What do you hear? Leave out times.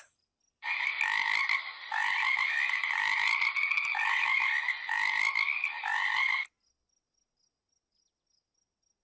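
Recorded animal calls in three separate stretches with near silence between them.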